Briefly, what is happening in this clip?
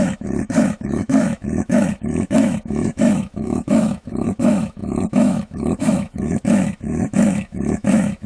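Male Amur leopard giving its territorial call, the sawing call of a leopard.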